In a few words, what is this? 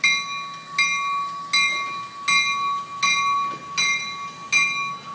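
train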